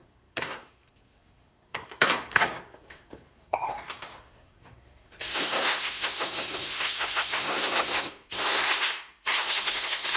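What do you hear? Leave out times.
Panel sheets are shifted and set down with a few knocks and scrapes.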